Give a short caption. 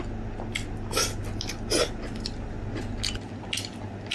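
A man chewing food with his mouth near the microphone: faint wet mouth clicks and smacks at irregular intervals, a few louder than the rest.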